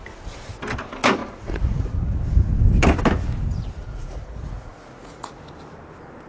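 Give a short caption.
Latch and door of an old refrigerator being opened and shut: sharp clicks and knocks.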